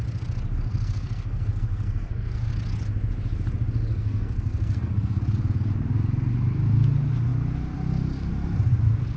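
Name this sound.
cat purr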